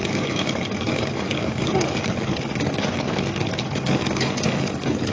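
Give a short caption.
Electric table fans running: a steady motor hum with the rush of air from the spinning blades.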